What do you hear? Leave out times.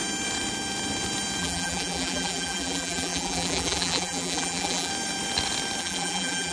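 Auxiliary power unit (APU) of an Embraer jet running with a steady whine made of several high tones held throughout, over a low haze of engine and airflow noise.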